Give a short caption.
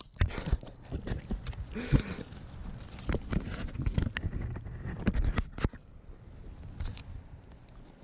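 Water splashing and sloshing as a hooked trout is landed at the bank, with dry reeds rustling.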